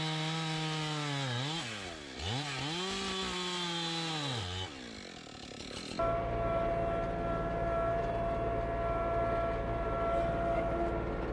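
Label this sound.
tractor, chainsaw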